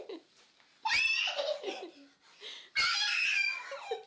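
A young child's shrieking laughter, two loud high-pitched squeals about a second in and about three seconds in, while being tossed up and caught, with a man laughing along.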